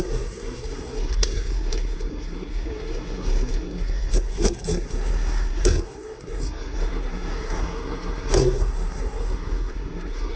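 Wind buffeting the microphone of a camera mounted on a moving bicycle, with tyre rumble on the road surface and a few sharp knocks and rattles as the bike goes over bumps, several bunched together around the middle.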